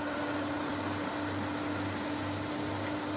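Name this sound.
excavator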